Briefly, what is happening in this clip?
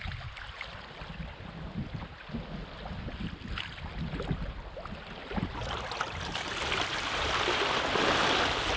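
Water rushing and splashing along the hull of a wooden sailing canoe moving fast through a light chop, with wind rumbling on the microphone.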